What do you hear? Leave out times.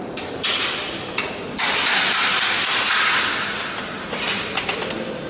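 Air-driven (pneumatic) rivet squeezer setting rivets: several short hisses of compressed air.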